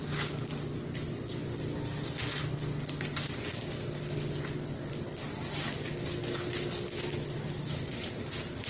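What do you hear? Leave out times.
Rake scratching and dragging dry leaves and twigs over dirt ground in irregular strokes, with a faint steady hum underneath.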